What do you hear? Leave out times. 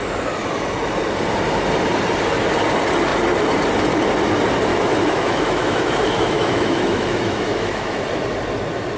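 A Class 150 Sprinter diesel multiple unit passing along the platform.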